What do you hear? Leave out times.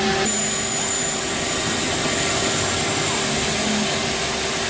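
CNC router spindle running and cutting a grid of holes into a quarter-inch fixture plate, over the steady drone of shop vacuums for the hold-down and the dust shoe.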